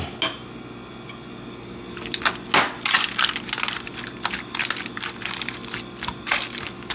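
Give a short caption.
Metal spoon scraping and clinking against a foil-lined pan and crinkling the foil while it mixes raw chicken pieces in sauce.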